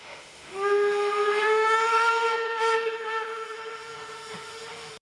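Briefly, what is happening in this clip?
Full-size steam locomotive sounds.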